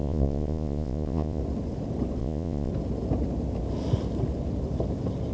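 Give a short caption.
Steady low rumble of a fishing boat at sea, with scattered small knocks and clicks throughout.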